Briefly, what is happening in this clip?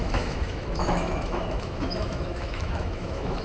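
Amateur boxing bout in a large hall: irregular knocks and thuds of the boxers' footwork and gloved punches in the ring, over a steady hall hubbub with shouting voices from around the ring.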